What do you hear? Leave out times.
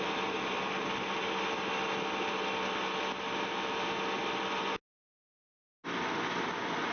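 Towing motorboat's engine running steadily at speed, with rushing wind and water noise.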